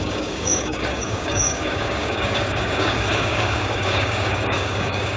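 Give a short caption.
Single-car diesel railcar coming into a station, its engine drone and running noise growing louder as it nears.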